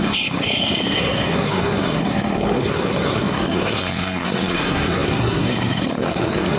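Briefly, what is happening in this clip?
Many small motorcycle and scooter engines running together in a moving group ride, a loud steady mix of engine hum and road noise. Several bikes rev up and back down at times.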